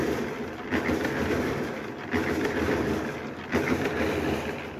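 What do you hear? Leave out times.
Small portable drum concrete mixer running.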